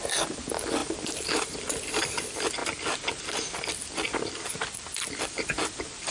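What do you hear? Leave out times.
Close-miked chewing of a mouthful of crisp iceberg-lettuce chicken salad: many short, wet crunches and crackles throughout.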